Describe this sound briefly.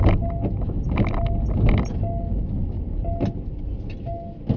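Honda S2000 with a blown engine, heard from inside the cabin.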